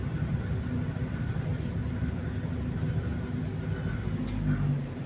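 Steady low rumble of an LRT Line 1 train running, heard from inside the passenger car: wheels on the rails and the car's running noise.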